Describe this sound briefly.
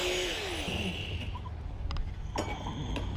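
Angle grinder with a cut-off wheel cutting 16-gauge sheet steel, its pitch dipping and recovering as the wheel loads up in the cut.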